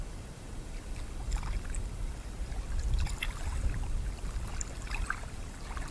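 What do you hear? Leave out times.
Ocean surf: small waves breaking and washing up a sandy beach, with a low rumble that swells and fades.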